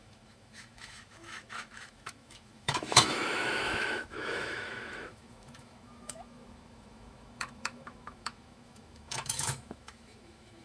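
Snap-off utility knife blade prying apart the plastic shell of a BMW remote key. A sharp crack comes about two and a half seconds in, followed by a couple of seconds of scraping. After that there are scattered light plastic clicks and a shorter scrape near nine and a half seconds in as the casing comes apart.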